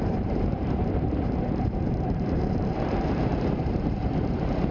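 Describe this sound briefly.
Motorbike cruising along a road, heard from a camera mounted on the bike: a steady engine drone buried in a dense, even rush of wind noise on the microphone.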